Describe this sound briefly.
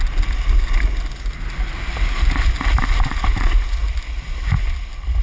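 Wind rumbling on a GoPro's microphone while snowboarding.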